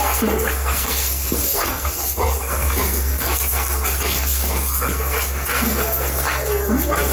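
Dog panting and sniffing as it searches, in short noisy breaths over a steady low hum.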